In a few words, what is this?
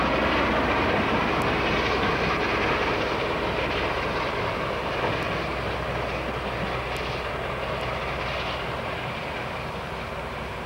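diesel locomotive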